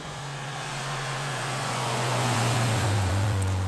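Ford Bronco's 2.3L EcoBoost turbocharged four-cylinder through a Fast Intentions axle-back exhaust, decelerating as it drives past: a low exhaust drone that falls slowly in pitch, grows louder to a peak about three seconds in as the truck passes, then starts to fade.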